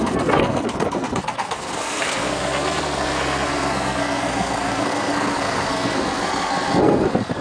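Peugeot 306's 1.9-litre turbo diesel engine running in the engine bay, settling into a steady idle about two and a half seconds in. There is a brief louder burst near the end.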